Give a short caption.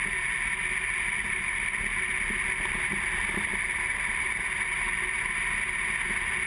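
Two-barrel-carbureted sprint car V8 running hard at racing speed, heard from a camera on the car's roll cage: a loud, steady engine drone with no let-up.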